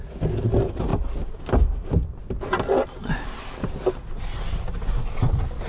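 Hands pressing and patting a thin plywood panel into place on a van's interior side wall: irregular knocks, taps and rubbing.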